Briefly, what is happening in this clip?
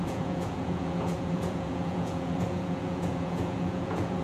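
Steady drone of a commercial kitchen exhaust hood fan.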